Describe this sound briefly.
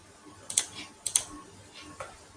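A few sharp clicks of a computer mouse and keyboard being worked, scattered.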